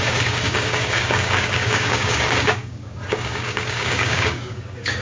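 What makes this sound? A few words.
shaving brush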